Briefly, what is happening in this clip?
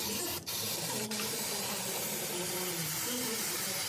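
A steady hiss.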